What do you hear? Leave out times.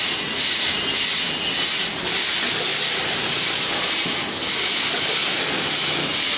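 Multihead weigher running with dry cat food kibble: a loud, steady rattling hiss of kibble shaken along the feed pans and pouring through the hoppers, broken by frequent sharp clicks.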